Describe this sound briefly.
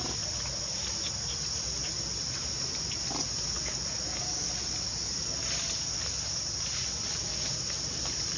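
Steady high-pitched insect chorus, two shrill tones held without a break, over a low rumble with a few faint ticks.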